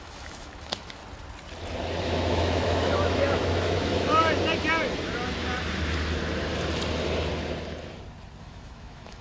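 Tyre noise on a wet road. It rises about one and a half seconds in, holds for around six seconds and fades away.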